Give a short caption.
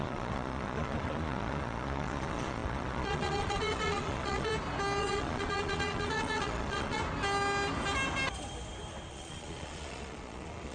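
Heavy truck engine rumbling steadily.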